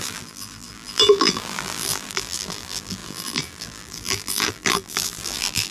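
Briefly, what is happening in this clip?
Sharp metal clinks and knocks from a stainless steel container being handled, with some rustling.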